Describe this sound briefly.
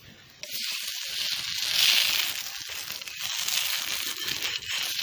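Omelette frying in a pan over a wood fire.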